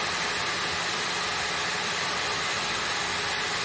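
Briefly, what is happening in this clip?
Benchtop table saw's motor running steadily at full speed, spinning a disc of heavy paper fitted in place of the blade.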